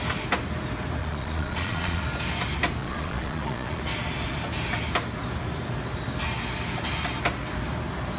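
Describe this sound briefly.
STEEN ST 828 drumstick deboning machine running in a processing line.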